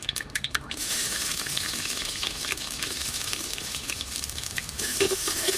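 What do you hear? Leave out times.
Sliced red onions dropped into hot mustard oil in a clay pot: a few light clicks.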